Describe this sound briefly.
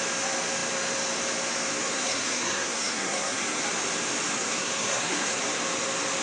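Plastic granule extruder line running: a loud, steady mechanical drone from its motor, gearbox and cooling fan, with a constant hum under an even hiss.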